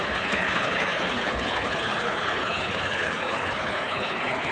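O scale model train running, a steady rolling noise of its wheels and motor on the track, heard close up from aboard the train.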